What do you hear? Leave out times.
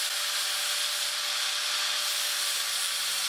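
Handheld angle grinder running steadily with its wheel against metal, grinding off the peened, mushroomed end of a footpeg pivot pin so the pin can be driven out. A steady motor whine runs under the grinding noise.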